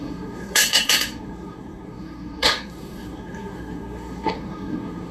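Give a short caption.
A spoon clinking and tapping against bowls while scooping garlic into a mixing bowl: scattered sharp clinks.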